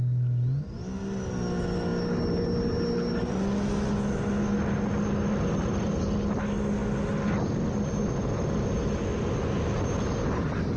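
Supercharged engine of a Sea-Doo RXP-X 300 jet ski, steady at first. About half a second in, the engine accelerates, its pitch climbing along with a high whine that then holds steady as it cruises, over wind and water rush. Shortly before the end the whine cuts off.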